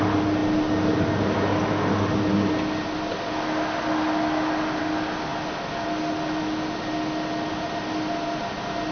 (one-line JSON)
{"title": "Poznan, Morasko University Campus - floor cleaner", "date": "2012-09-20 12:20:00", "description": "a guy cleaning the corridor floor with an electric machine.", "latitude": "52.47", "longitude": "16.92", "altitude": "94", "timezone": "Europe/Warsaw"}